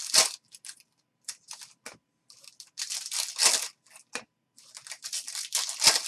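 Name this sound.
card pack wrapper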